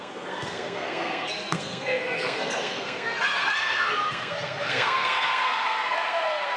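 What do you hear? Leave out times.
Volleyball rally in an echoing gymnasium: the ball being hit several times.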